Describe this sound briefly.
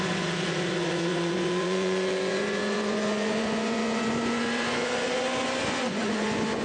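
Suzuki GSX-R 750 SRAD's inline-four engine running under way, over a rush of wind. Its pitch slowly rises and falls with the throttle.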